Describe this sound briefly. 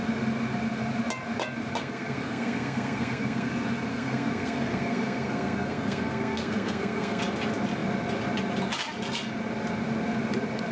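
Steady mechanical hum of kitchen equipment.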